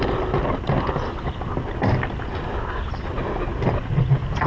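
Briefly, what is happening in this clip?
Scattered clicks, knocks and rustling from hands working a coolant hose and its clamp onto a plastic coolant reservoir in an engine bay, with one sharper knock late on.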